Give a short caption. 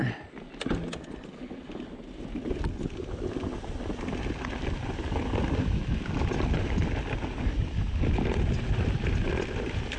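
Mountain bike riding over a rough trail.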